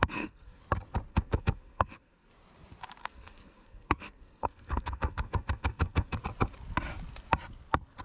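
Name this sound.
knife chopping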